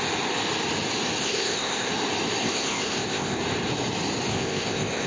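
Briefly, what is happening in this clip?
A long-distance passenger train's coaches run past close by, making a steady, loud rush of steel wheels on rails.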